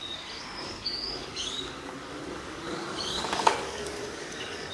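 Caster board wheels rolling on asphalt, a low even hiss that swells around the middle, with one sharp tap at about three and a half seconds. A few short high chirps sound over it.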